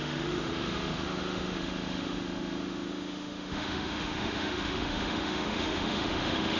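Small engine of a kids' ride-on tractor running steadily as it tows a canoe across grass, with a brief dip about three and a half seconds in.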